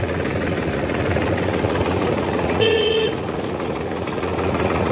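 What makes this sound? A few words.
tractor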